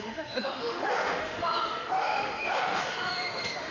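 Pembroke Welsh Corgi barking several times in quick succession.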